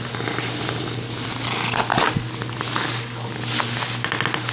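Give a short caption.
Bengal cat purring steadily, with a handful of sharp knocks scattered through.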